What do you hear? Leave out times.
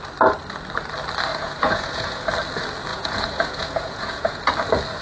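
Fried rice sizzling in a non-stick pan as a wooden spatula stirs and turns it, with a few sharp knocks of the spatula against the pan.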